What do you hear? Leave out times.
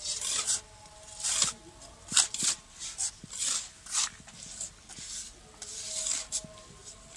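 Metal hand trowel scraping and scooping through a heap of damp, gritty concrete mix in quick, irregular strokes.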